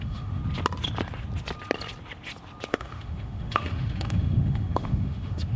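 Pickleball paddles striking a plastic ball in a quick rally: a string of sharp pocks, roughly one a second, over a steady low rumble.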